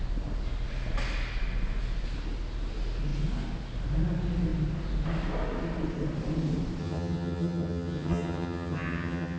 St Josef, Hamm, Germany - last piece from the organ noon lock-down
inside a few people dispersed across empty benches, last piece from the organ, the organist packs up and leaves… noon, lock-down...
12 April, 11:55